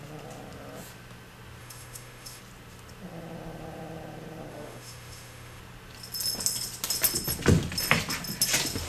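Kittens pouncing on a feather wand toy dragged over a shaggy rug: loud scratchy rustling and swishing with sharp clicks and a little metallic jingling, starting about six seconds in. Before that, two faint, low, drawn-out sounds.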